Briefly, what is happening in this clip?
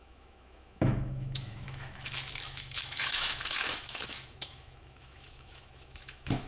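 Foil wrappers of trading-card packs crinkling and tearing as they are opened by hand, in two spells of crackling, each starting with a knock.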